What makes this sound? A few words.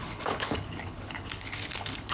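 eating chocolate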